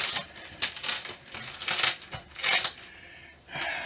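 Boots scuffing and crunching on a plywood floor strewn with grit and crumbled rotten wood, about half a dozen short crunches in the first three seconds, then a fainter scrape near the end.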